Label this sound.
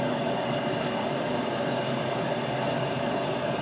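watch beeper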